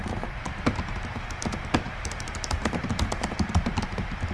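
Typing on a laptop keyboard: a quick, irregular run of light key clicks.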